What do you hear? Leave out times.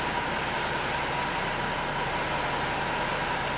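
1979 Unimog's diesel engine running steadily at low speed as the rail-wheeled tractor slowly tows a streetcar along the shop track, growing slightly louder as it comes closer.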